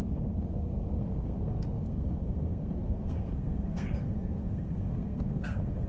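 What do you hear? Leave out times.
Steady low rumble of background room noise, with a few faint light taps.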